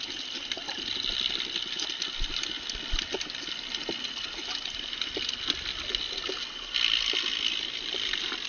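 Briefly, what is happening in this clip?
Water heard underwater over a coral reef.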